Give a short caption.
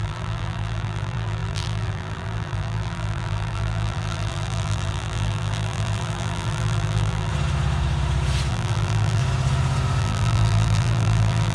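Freight train climbing a grade past the listener, its cars rolling on steel rails under the steady low running of diesel locomotive engines working under load.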